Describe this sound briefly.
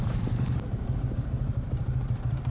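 Engine of a moving vehicle running steadily, a constant low drone with rumble underneath.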